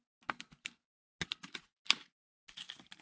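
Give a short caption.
Clear plastic stencil and blue masking tape being handled and lifted: an irregular run of plastic clicks, taps and short crackles.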